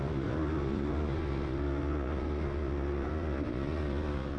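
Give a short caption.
Supermoto motorcycle engine running under way.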